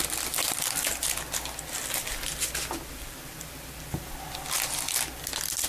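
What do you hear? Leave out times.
Foil wrappers of Panini Legacy football card packs being torn open and crinkled by hand, with irregular crackling rustles throughout.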